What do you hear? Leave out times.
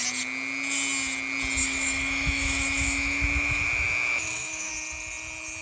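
Small handheld rotary tool spinning a thin cut-off disc with a steady high whine, cutting into a small plastic diecast-car part with a hiss. The motor pitch wavers and dips as the disc bites, and the hiss drops out briefly a couple of times as the part is lifted away.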